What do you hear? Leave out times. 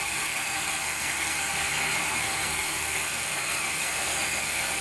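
Vertical band sawmill running steadily, its blade sawing lengthwise through a large log fed past it on the carriage.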